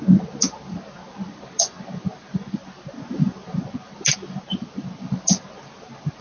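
Four faint, sharp clicks of a computer mouse, a second or more apart, over quiet room tone.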